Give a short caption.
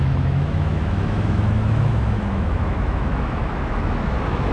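Street traffic.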